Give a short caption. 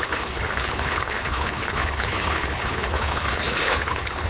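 Pot of mala hot pot bubbling steadily on a camping stove.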